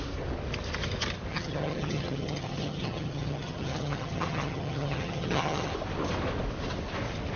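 Steady low rumble of wind buffeting the microphone, mixed with a Sea-Doo GTX Limited 300 personal watercraft idling as it eases away from a dock.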